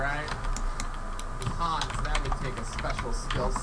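Computer keyboard keys clicking in quick, irregular taps, with talk in the background.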